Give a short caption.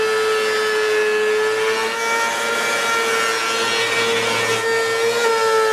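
Benchtop thickness planer running with a steady whine while it planes a glued-up mahogany and maple panel on a jointing jig.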